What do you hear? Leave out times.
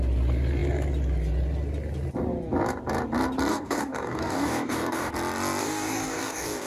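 Ford Mustang's engine rumbling loud and low at close range.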